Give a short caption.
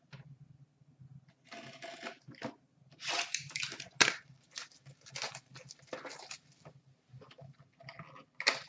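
Sealed Upper Deck Premier hockey card box being torn open and handled: irregular crinkling and tearing of its plastic wrap and cardboard.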